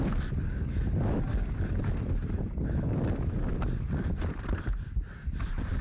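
Downhill mountain bike running fast over a rough dirt trail: the tyres rumble on the dirt and the bike clatters and knocks over roots and bumps many times, with wind buffeting the action camera's microphone.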